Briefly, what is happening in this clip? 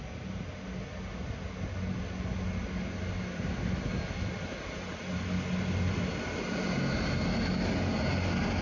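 Class 158 diesel multiple unit pulling out of the station under power.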